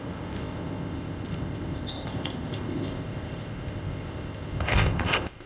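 Keys jingling as a front door is unlocked, then two loud thuds of the door about five seconds in.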